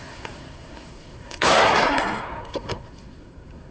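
A small explosive device at a man's collar goes off with a single sharp bang about one and a half seconds in. A hissing tail fades over about a second, followed by a couple of faint clicks.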